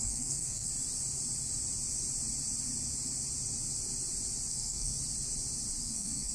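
A steady, high-pitched chorus of insects buzzing without a break, over a faint low rumble.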